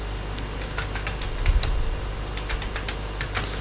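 Computer keyboard typing: a quick, irregular run of light key clicks, about a dozen of them, starting about half a second in and stopping shortly before the end.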